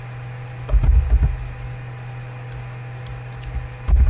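Computer keyboard keys being typed in two short spells, the keystrokes coming through mostly as low thumps with faint clicks, over a steady electrical hum.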